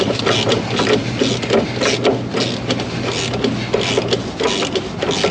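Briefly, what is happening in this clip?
Tools working on the truck's front-suspension hardware.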